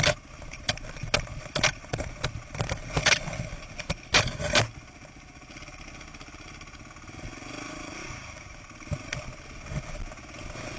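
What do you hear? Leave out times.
Dirt bike engine running on a rough trail, with many sharp knocks and rattles as the bike jolts over rocks.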